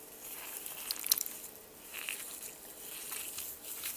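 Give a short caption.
Damp floral foam coated in paint being squeezed and crumbled by hand: faint, irregular crunching and crackling with soft squishes, in clusters with short lulls.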